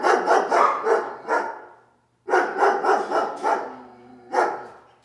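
Dog barking in quick runs: a fast string of barks, a pause of about a second, a second fast string, then a single bark near the end.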